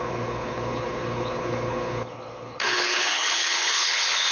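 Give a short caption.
Circular saw cutting 3/8-inch plywood, the motor running steadily through long cuts.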